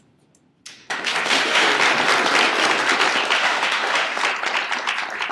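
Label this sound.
applause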